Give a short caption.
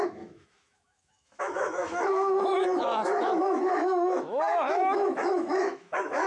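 Kangal dog barking.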